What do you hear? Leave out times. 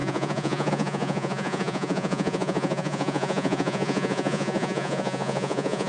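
Light two-blade helicopter flying low overhead: the rapid, even beat of the main rotor over a steady engine and turbine hum.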